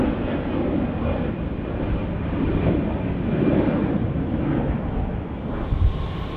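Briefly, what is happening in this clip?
Jet airliner's engines at take-off power.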